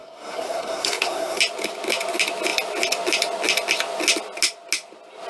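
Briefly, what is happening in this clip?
Kitchen knife chopping a red onion on a wooden board.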